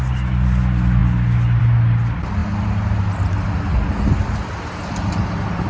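Motor vehicle traffic: a steady engine hum over road noise, shifting in pitch about halfway through.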